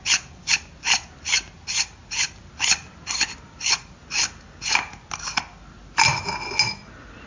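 Threaded valve cap being unscrewed by hand from a Kral Puncher PCP air rifle's metal air reservoir tube: a short rasping scrape about two and a half times a second, one with each twist of the hand. About six seconds in come two sharper metallic clinks that ring briefly.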